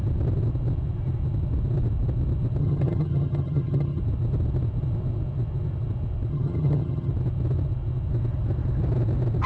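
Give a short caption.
A loud, steady low rumble that barely changes, with no clear bird calls standing out.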